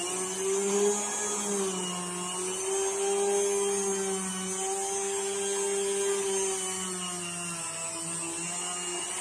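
Electric hand (stick) blender running submerged in milk and chopped banana, blending a banana milkshake in a tall plastic beaker. Its motor gives a steady whine that wavers and dips slightly in pitch as the load shifts.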